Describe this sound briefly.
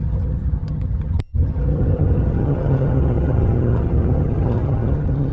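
Skid steer's diesel engine running steadily while it pushes snow, its pitch rising and falling as the throttle and load change.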